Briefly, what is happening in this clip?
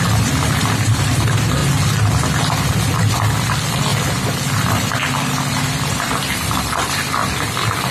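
Heavy monsoon rain pouring steadily, with runoff streaming off clay-tile roof eaves and splashing into puddles on a muddy lane: a dense, even hiss full of drop splashes.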